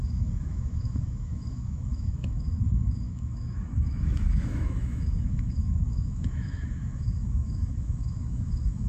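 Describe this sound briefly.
Crickets chirping in an even, steady rhythm over a constant high insect drone, with a low, uneven rumble underneath that swells and fades.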